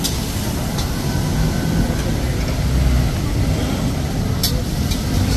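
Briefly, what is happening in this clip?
Steady low rumble of passing road traffic, with a metal spatula clinking and scraping against a wok several times.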